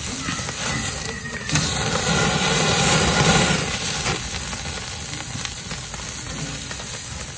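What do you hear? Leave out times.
Whole mackerel scad and a burger patty sizzling on a charcoal grill.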